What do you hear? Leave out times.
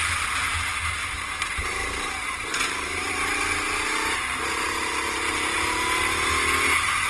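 Rental go-kart engine heard onboard, revving up along each straight and cutting back as the driver lifts off for the corners, about six climbs in all.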